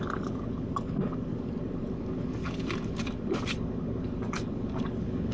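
A man drinking juice from a bottle: a few swallows and small wet mouth clicks, spaced irregularly, over a steady low hum inside a car.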